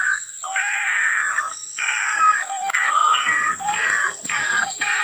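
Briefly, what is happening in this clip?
White-breasted waterhens calling.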